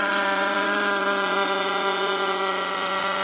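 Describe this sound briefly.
Electric hand planer motor running steadily as boards are planed.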